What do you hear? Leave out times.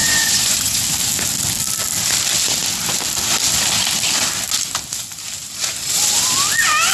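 A rooster crowing.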